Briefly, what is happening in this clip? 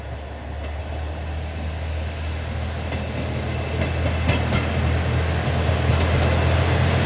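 JR Shikoku Kiha 1000 series diesel railcar running slowly over the points toward the listener, its diesel engine drone growing steadily louder as it nears.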